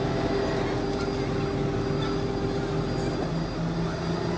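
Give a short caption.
Steady mechanical hum of a car idling, heard from inside the cabin.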